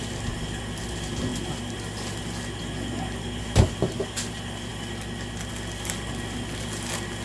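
Hands handling a rolled diamond painting canvas in a plastic sleeve on a table: a sharp knock nearly four seconds in, followed by a few lighter taps and rustles, over a steady room hum.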